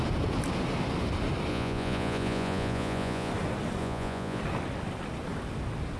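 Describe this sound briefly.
Sea surf breaking and washing over a rocky reef shore: a steady, even rush of water.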